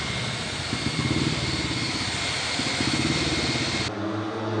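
Speedway motorcycles' 500 cc single-cylinder methanol engines running loud, with pulsing low engine tones. About four seconds in the sound changes abruptly to a lower, steadier engine sound.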